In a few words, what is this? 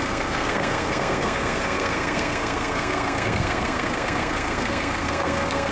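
car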